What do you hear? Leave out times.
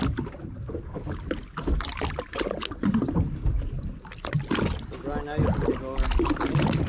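Water lapping and slapping against the hull of a drifting boat in irregular splashes, with low voices nearby.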